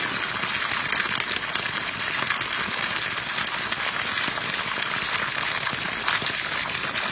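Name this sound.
water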